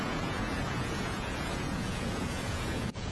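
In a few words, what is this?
floodwater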